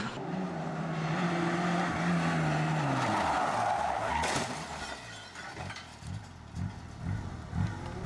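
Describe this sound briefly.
Rally car engines driven hard, one car after another, revving up and down through the gears, with tyre squeal and skidding.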